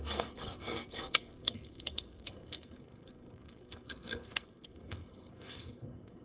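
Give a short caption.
Metal pizza cutter wheel rolling through a crisp naan-bread pizza and scraping against a glass baking dish.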